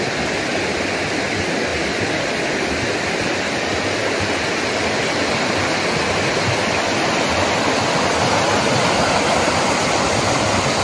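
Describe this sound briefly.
A rocky mountain creek rushing over rapids: a steady water roar.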